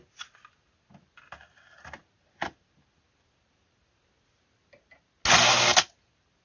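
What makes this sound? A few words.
solenoid mechanism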